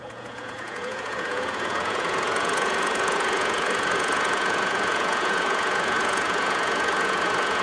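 A steady, engine-like running noise that fades in over the first two seconds and then holds level, with a faint high whine in it.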